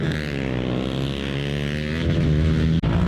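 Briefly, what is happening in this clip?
Pit bike engines revving hard, their pitch rising and falling again and again as the throttle is worked.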